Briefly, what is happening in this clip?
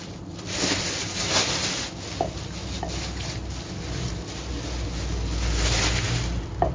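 Thin plastic freezer bags rustling and crinkling in several bursts as they are handled and filled with chopped tomatoes, with a few light clicks of a plastic ladle against the bowl.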